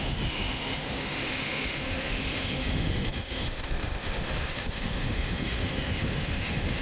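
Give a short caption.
Microduct fiber cable blowing machine running on compressed air.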